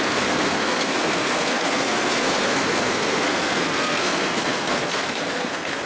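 Steady, loud din of a large arena crowd filling the hall during a badminton rally, with a few sharp clicks about five seconds in.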